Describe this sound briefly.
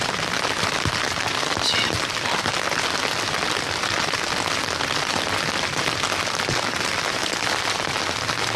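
Steady rain falling, with many single drops ticking sharply close by.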